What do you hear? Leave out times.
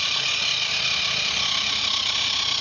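Electric motor and gearbox of a WPL C24 1/16 RC truck whining steadily as it crawls over gravel, carrying a load of rocks in its bed.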